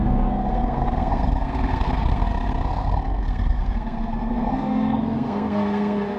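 Engine of a NASCAR-engined Ford F100 driving along, heard through its new dual 2.5-inch exhaust with an X-pipe and Black Widow Widow Maker 10 mufflers, a loud steady exhaust note with a deep low rumble.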